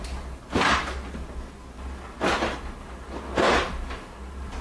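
Black side-by-side refrigerator being opened and things taken from it: three short clunks, about a second in, about two and a half seconds in, and the loudest just before four seconds in, over a low steady hum.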